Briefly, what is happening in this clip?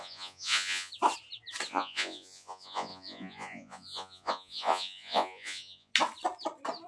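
Aseel hen clucking repeatedly while her chicks peep, as they feed together from a tray of grain; many short calls follow one another throughout.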